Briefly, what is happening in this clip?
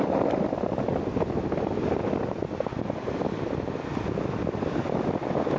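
Wind buffeting the camera microphone high aloft under a parasail.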